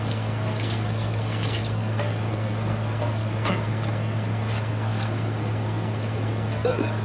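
Cut napa cabbage being tipped from a stainless steel bowl into salt water in another bowl: soft wet rustling and small clicks over a steady low hum, with two light knocks near the end.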